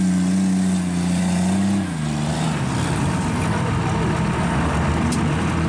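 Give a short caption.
Off-road truck engine revving up and down under load in deep mud.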